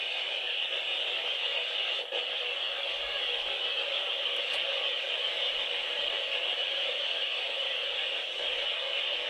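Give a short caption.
Spirit box, a radio scanner sweeping through stations, putting out a steady hiss of radio static.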